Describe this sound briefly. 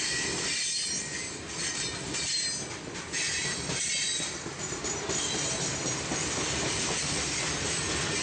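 Heavily loaded CSX freight train gondola cars rolling past close by, with a steady rumble and rattle of steel wheels on the rails.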